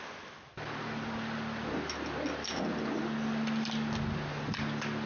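Light wind noise that fades out. After about a second, a steady low hum with about six sharp, irregular metallic clicks from the handling of an 1892 Berthier carbine's bolt action.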